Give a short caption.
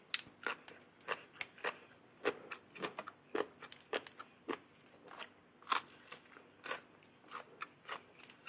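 Close-miked chewing and crunching of food.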